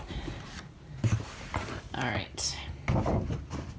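Soft rustling and handling of shopping bags and packaging, in a few short brushing bursts.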